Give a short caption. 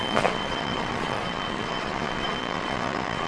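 Interior running noise of a JR West 223 series 5000-subseries electric train at speed: a steady rumble of wheels on rail with a steady high-pitched tone, and a few sharp clicks now and then.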